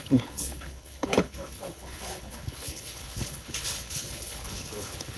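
A few short, wordless voice sounds, with light clicks and rustling in between, over a steady low hum.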